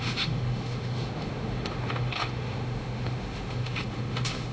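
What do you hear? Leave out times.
Scattered light clicks and taps of fingers and a small tool on the bottom cover of an Asus ROG Zephyrus Duo 16 laptop.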